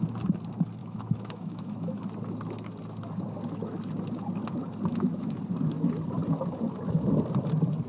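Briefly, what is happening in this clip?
Water noise picked up by a microphone under water: a muffled, crackling rush with many small clicks and pops that swells and fades.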